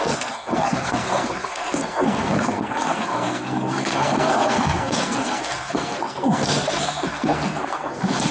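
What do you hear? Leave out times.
Water churning and splashing in a frame pool as a wave simulator drives a surge of water and a man swims through it.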